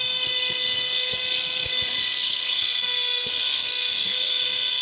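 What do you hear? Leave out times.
A corded handheld electric power tool on wood, its motor running at high speed with a steady high whine.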